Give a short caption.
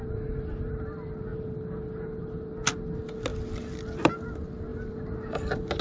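Motorized kayak's electric drive motor running with a steady whine while under way.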